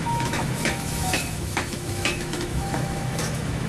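Spinach and cheese sauce sizzling gently in a sauté pan on a gas burner, with a few sharp clicks against the pan, over a steady low hum.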